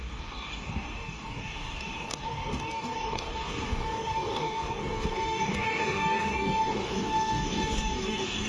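Electric multiple-unit passenger train drawing in past the platform, its rumble growing louder as it nears. A steady whine runs throughout, and higher squealing tones join in over the second half.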